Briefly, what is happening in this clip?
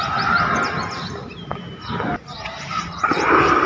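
Hand scraping and brushing through loose sand.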